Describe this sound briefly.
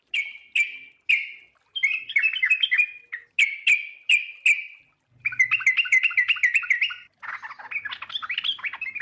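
Yellow-vented bulbul (trucuk) singing profusely.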